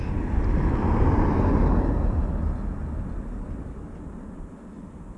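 A car driving past on the street, loudest about a second or two in, then fading away.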